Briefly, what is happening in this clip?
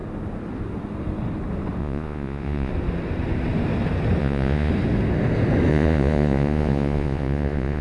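Wind buffeting the microphone over small waves washing against a rock breakwater.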